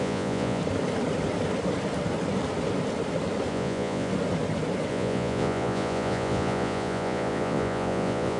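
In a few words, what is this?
water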